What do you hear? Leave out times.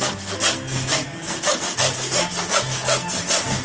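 Hand saw cutting through a sheet of plywood in steady, even back-and-forth strokes.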